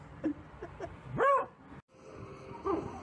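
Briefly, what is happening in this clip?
Beagle barking.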